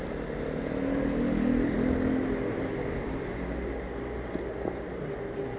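Steady rush of a bicycle ride on a wet city street: tyres on wet tarmac and moving air. A hum swells and slides down in pitch between about a half and two and a half seconds in, then settles back.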